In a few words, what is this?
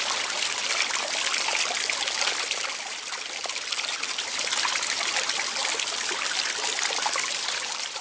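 water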